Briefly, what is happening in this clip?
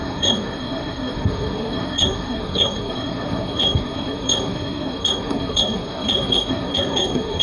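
Front-panel button beeps of a Pentax EPK-700 endoscope video processor: about twenty short, high-pitched beeps, one for each press of its panel buttons as the brightness setting is stepped.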